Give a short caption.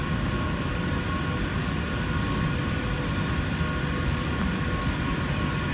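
Steady drone of oil-field processing plant machinery.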